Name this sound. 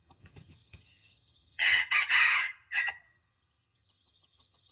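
rooster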